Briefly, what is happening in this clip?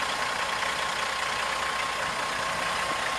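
Diesel engine of a 2004 Kenworth T800B Super 18 dump truck idling steadily, with a thin high whine over the engine note.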